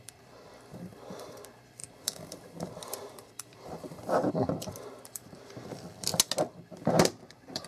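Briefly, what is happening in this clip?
Hands unwrapping and opening a clear plastic retail box.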